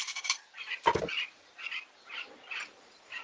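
Metal parts of a restored cast-iron block plane being handled and fitted by hand: a quick run of clicks, a single knock about a second in, then a string of short squeaks.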